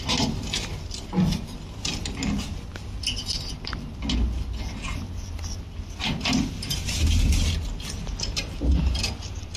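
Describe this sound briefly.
Alexandrine parakeet biting and chewing green capsicum on a wire cage floor: irregular crunches and clicks from its beak, with a few dull thumps.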